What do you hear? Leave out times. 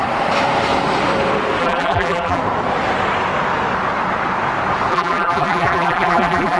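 Motorway traffic passing below a bridge: heavy lorries and vans going by at speed, a steady noise of tyres on the road and diesel engines.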